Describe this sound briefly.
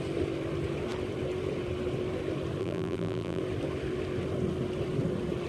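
Small fishing boat's motor running at one steady pitch while the boat moves along.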